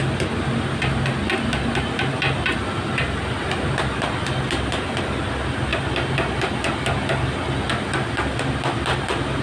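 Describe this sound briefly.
Fork pricking rounds of pizza dough on a metal pizza pan.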